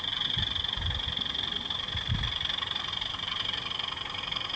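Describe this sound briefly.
OO gauge Class 37 model diesel locomotive running light along the track, a steady high-pitched drone with fainter hum beneath it. Irregular low thumps come and go throughout.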